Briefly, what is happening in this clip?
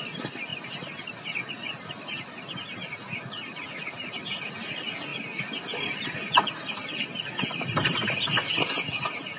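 A flock of young desi chicks peeping continuously, many high calls overlapping.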